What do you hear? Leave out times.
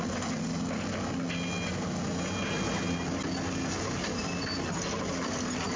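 Zoomlion ZE490EK-10 ripper excavator's diesel engine working under load as its ripper tooth tears through limestone, with rock grinding and scraping.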